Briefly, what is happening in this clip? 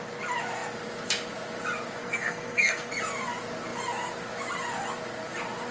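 Shih Tzu puppy whimpering.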